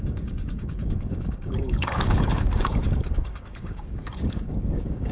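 Wind buffeting the microphone with a steady low rumble, overlaid by a fast fine ticking early on and two bursts of rustling and handling noise from the angler moving with his rod and jacket.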